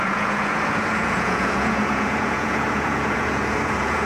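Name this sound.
wheel loader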